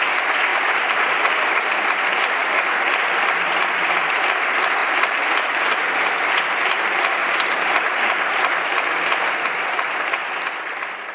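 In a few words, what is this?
applause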